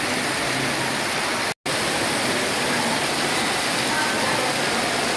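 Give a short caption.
Heavy rain pouring onto paved ground, a loud, even hiss.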